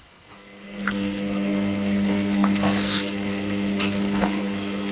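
Fridge-freezer compressor starting up about half a second in, then running with a steady low hum, with a few faint taps and rustles over it.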